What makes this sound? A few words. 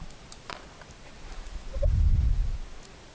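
click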